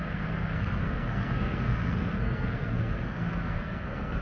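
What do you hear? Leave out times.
Street traffic: car engines and tyres running steadily.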